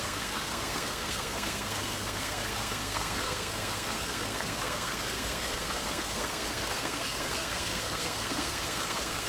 東河村, Donghe Township - streams and Cicadas
The sound of water streams, Cicadas sound
Zoom H2n MS +XY